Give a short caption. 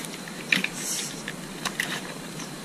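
Scattered sharp plastic clicks and rattles of motorcycle wiring-harness connectors and clips being handled, several in quick pairs.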